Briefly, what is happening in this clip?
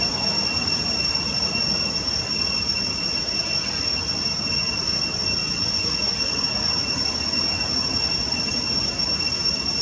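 Insects droning in a steady, high-pitched whine that holds without a break, over an even background hiss.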